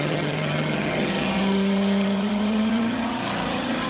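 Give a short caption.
C6 Corvette V8 on a chassis dyno making two full-throttle pulls.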